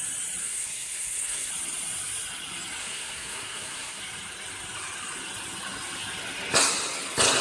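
1500 W fiber laser cutting 6 mm stainless steel: a steady hiss from the cut and the cutting head's gas jet, with a faint hum under it. Near the end come two sudden loud bursts of hiss, less than a second apart.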